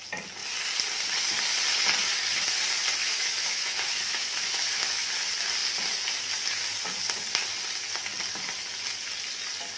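Halved green chillies sizzling as they are sautéed in hot oil in a nonstick kadhai, the sizzle swelling about half a second in, with scattered taps and scrapes of a wooden spatula stirring them.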